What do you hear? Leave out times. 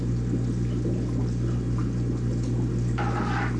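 Aquarium pump humming steadily under a soft wash of bubbling water. A few light drips and splashes break through.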